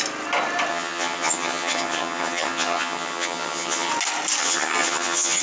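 Hand tools clinking and knocking on the metal parts of a Ferguson TE20 tractor as it is worked on: irregular sharp clicks and taps, over a steady low hum that stops about four seconds in.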